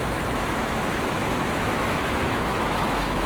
Scarborough, UK - Autumn, South Bay, Scarborough, UK
Binaural field recording part of a set which seeks to revel seasonal morphology of multiple locations within Scarborough.